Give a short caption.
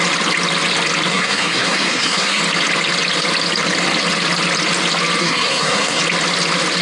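Water trickling and splashing steadily in an aquarium sump, with many small drip-like ticks scattered through it.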